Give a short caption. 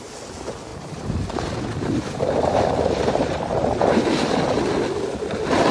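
Snowboard sliding and scraping over hard-packed snow, with wind rushing over the phone's microphone.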